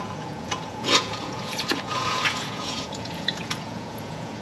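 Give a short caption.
Toilet brush scrubbing a ceramic toilet bowl.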